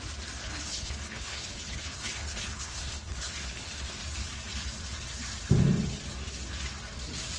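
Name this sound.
water tap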